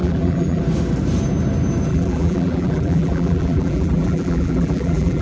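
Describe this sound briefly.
VDL DB250 Wright Pulsar Gemini double-decker bus under way, heard from inside on the upper deck: steady engine and road rumble with a faint steady whine.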